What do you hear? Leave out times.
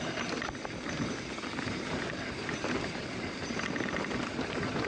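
Mountain bike riding down a rough, rocky trail: the tyres rumble over the ground and the bike rattles, with many quick clicks and knocks over a dense, steady noise.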